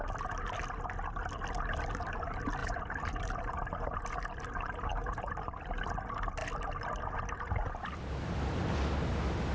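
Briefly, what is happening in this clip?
Shallow beck water rushing steadily over stones.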